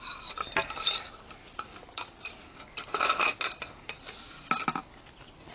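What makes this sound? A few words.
motorcycle fork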